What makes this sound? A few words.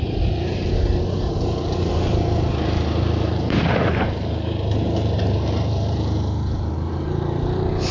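wood fire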